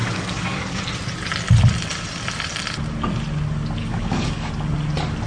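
A hot dish of baked salmon coming out of the oven: a hissing sizzle, with a thud about two seconds in as the dish or oven door comes to rest. Then a low steady hum with a few light clinks at the rice pot on the gas stove.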